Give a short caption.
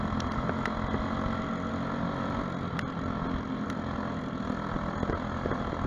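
Onboard sound of a Junior Gold 206 racing kart's Briggs & Stratton LO206 single-cylinder four-stroke engine running hard around a dirt oval, its pitch rising and falling gently through the turns, with occasional sharp clicks.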